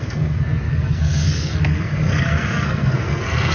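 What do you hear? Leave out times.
Road noise from inside a moving vehicle in city traffic: a steady low engine and tyre rumble.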